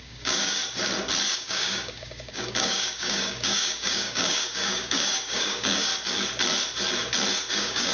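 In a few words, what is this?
hand saw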